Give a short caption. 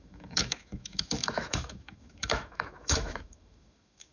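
Keycaps being pulled off and pressed onto the Cherry MX Silent Red switches of a Ducky One 2 keyboard with a keycap puller: irregular runs of light plastic clicks and taps.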